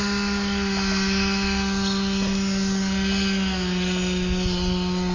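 Chainsaw from building work, running with a steady droning hum whose pitch drops slightly a little past halfway.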